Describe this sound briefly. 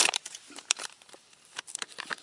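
MRE vanilla pound cake pouch being torn open and handled.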